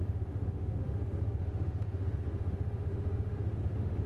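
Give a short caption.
Steady engine and road noise heard from inside a vehicle cruising at highway speed.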